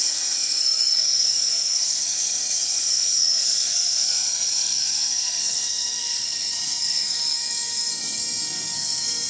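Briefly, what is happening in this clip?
Electric CopterX 450 RC helicopter in flight: the steady high-pitched whine of its motor and drive gears with the whir of its rotor blades.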